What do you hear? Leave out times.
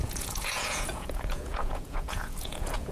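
Close-miked chewing and biting of a mouthful of biryani rice and chicken, eaten by hand, with many small, quick, wet clicks and smacks of the mouth.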